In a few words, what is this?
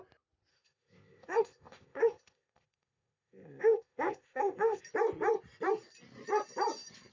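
dog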